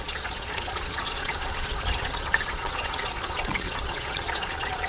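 Water trickling and washing across a Miller table, a flat gold recovery table, carrying fine concentrates over its surface, with a steady low rumble underneath.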